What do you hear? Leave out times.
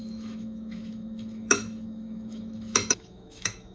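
Dishes and cutlery clinking and knocking in scattered, irregular strikes over a steady hum.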